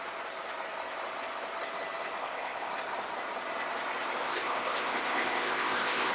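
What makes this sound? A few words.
truck engine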